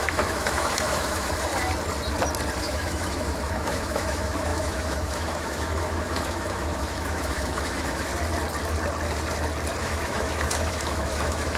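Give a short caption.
Sea Ray cabin cruiser's engine idling at docking speed: a steady low rumble, with the wet exhaust gurgling and trickling at the stern.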